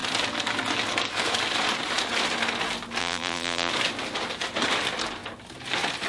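Stiff gele head-tie fabric rustling and crackling loudly as it is pulled up and wrapped around the head, with a short lull about five and a half seconds in.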